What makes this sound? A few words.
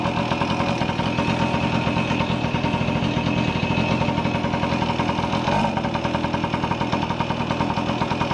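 moped engine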